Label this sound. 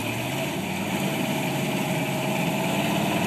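truck engine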